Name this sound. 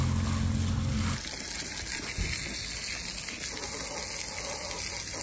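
engine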